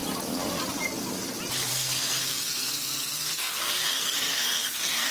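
Water from a hose pouring and splashing onto a car radiator's core. About one and a half seconds in it turns into a harder, hissing spray jetting through the fins.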